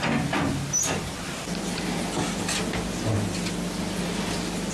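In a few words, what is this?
firewood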